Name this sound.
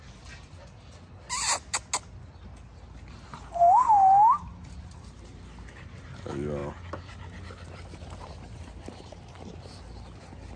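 whistle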